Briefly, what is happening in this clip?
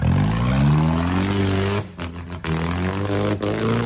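Troller 4x4's engine revving hard through a mud pit, its pitch climbing and dropping with several throttle pulses.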